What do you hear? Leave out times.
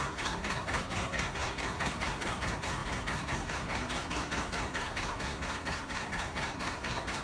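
The freshly rebuilt four-cylinder flathead engine of a 1924 Ford Model T, just caught on its first start and running steadily with an even beat of firing pulses.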